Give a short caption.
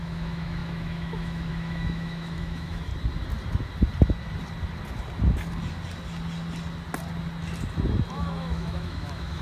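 Outdoor ambience: a steady low engine-like drone, with a few dull thumps and faint distant voices.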